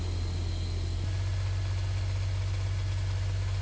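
Dodge Dakota R/T's 5.9 L (360) Magnum V8 running steadily at idle, a continuous engine drone with no clear revving. The engine is being run warm to find a ticking noise, suspected to be a lifter not pumping up, but the tick does not stand out at idle.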